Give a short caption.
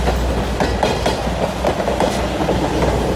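Canadian National No. 89, a 2-6-0 steam locomotive, sounding its multi-note chime whistle in blasts.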